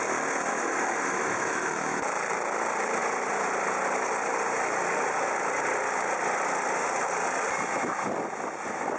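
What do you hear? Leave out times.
High-pressure water from a Mosmatic Hurricane undercarriage washer's spray nozzles hissing steadily against a vehicle's underside, over a running engine.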